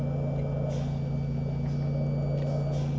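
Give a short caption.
Home ventilator running.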